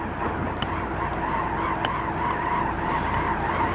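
Steady mechanical running noise: a low hum under a mid-pitched whine that wavers up and down several times a second, with a few faint clicks.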